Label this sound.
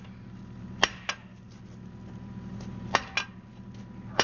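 sledgehammer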